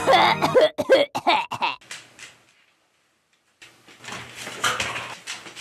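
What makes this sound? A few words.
objects crashing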